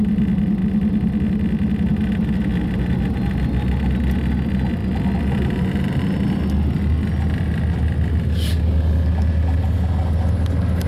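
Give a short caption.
Diesel locomotives of a Norfolk Southern freight train, an EMD SD70M among them, passing a grade crossing with a steady low engine rumble, heard from inside a car.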